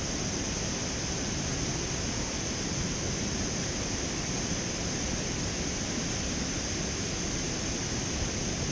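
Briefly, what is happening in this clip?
Steady rushing outdoor noise with no breaks.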